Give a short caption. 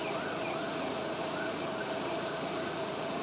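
Interior of a Karosa B941E articulated city bus standing with its diesel engine idling.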